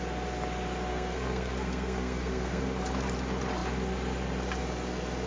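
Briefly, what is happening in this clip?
Diesel engine of a KYMRON ZX22D mini excavator running steadily as the machine digs.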